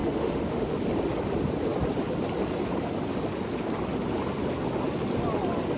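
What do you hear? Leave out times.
Underwater jets of a hydrotherapy pool station churning and bubbling the water steadily around a person lying on a submerged bench.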